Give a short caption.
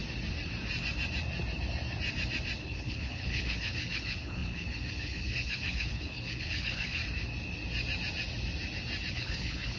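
Night chorus of insects: a dense high-pitched trill that swells and fades in a steady rhythm, over a low steady hum.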